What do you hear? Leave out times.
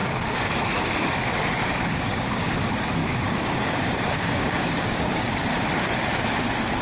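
Small sea waves washing over a rocky shoreline.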